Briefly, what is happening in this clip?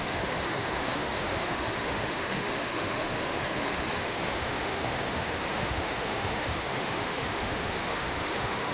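Night forest ambience: a steady hiss.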